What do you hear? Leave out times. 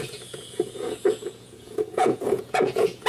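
Scissors cutting through a thin plastic liquid-soap jug.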